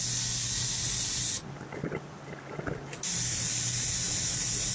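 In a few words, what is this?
TIG welder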